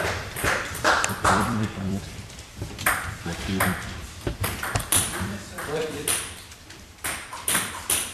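Celluloid table tennis ball bouncing, an irregular string of sharp clicks, among people talking.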